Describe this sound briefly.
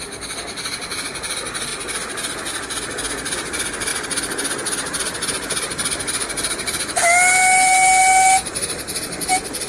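Garden-railway model steam locomotive running with a train of coaches: a steady rhythmic chuff and hiss.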